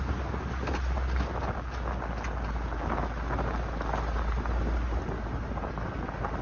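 Vehicle tyres crunching over a loose gravel track, a dense crackle of small stones popping. Under it runs a steady low rumble of the engine and wind against the microphone.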